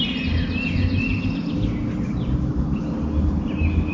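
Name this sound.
bird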